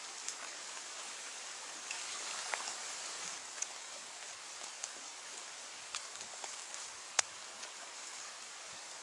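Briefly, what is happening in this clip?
Steady outdoor rain hissing on foliage, with scattered sharp drip ticks.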